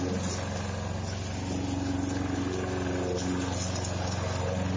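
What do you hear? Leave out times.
Walk-behind gas lawn mower's small single-cylinder engine running steadily under mowing load, a constant low hum.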